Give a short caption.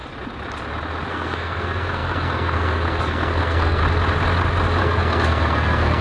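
Scania R500 tanker truck's V8 diesel engine pulling past.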